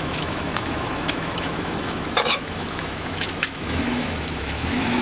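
A car engine idling steadily close by. Scattered light clicks and scrapes come from a metal scoop working in a metal tub.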